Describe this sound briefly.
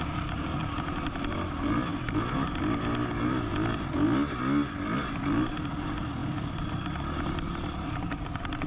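Husqvarna off-road dirt bike engine running under load while riding, its revs rising and falling with the throttle.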